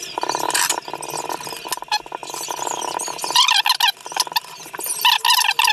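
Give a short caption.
Handling noise of rubber-gloved hands working wire cores into a plastic terminal block and tightening its screws with a screwdriver.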